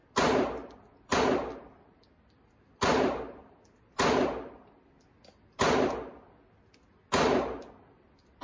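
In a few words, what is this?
handgun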